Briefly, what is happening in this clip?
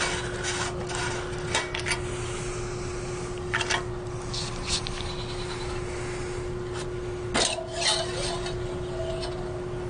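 Scattered light metallic clinks, taps and rubbing as hands handle the dusty sheet-metal engine shrouding of a Bolens 1050 tractor.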